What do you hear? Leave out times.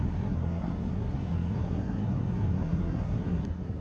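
Side-by-side UTV engine running steadily under way, its pitch drifting up and down a little with the throttle.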